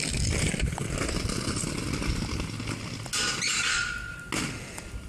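Roller-skate wheels rolling over paving stones, a gritty rattle, followed by a brief squeak and one sharp knock about four and a half seconds in.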